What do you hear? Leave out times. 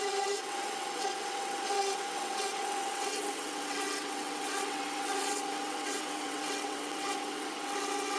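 JCUT 1330 CNC wood router running over a wood panel: a steady spindle whine.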